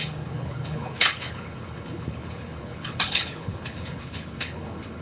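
Loose steel mounting brackets and bolts clinking and knocking against a steel tractor wheel rim and its centre disc as they are set in place by hand: scattered sharp metal clanks, some in close pairs, the loudest about a second in. A low hum underneath stops about a second in.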